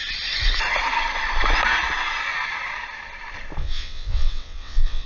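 Onboard sound of a 6S brushless RC truck running fast over gravel: rushing wind and gravel noise on the camera mic. It builds to its loudest about one and a half seconds in, with a sharp knock there, then eases, with scattered low thumps throughout.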